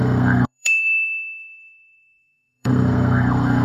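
A motorcycle engine runs steadily at road speed, with a short rising-and-falling siren whoop. The sound then cuts out abruptly, and a single bell-like ding rings and fades for nearly two seconds over silence. About three seconds in, the engine returns with two more quick police-siren whoops.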